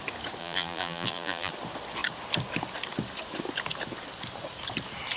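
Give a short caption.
Several people eating at once: chewing and slurping mouth sounds, with many short clicks of spoons and chopsticks against stainless steel bowls.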